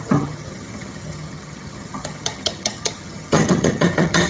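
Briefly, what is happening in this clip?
Cans knocking and tapping against a stainless steel stockpot while canned black beans are emptied in and a seasoning can is shaken over the pot.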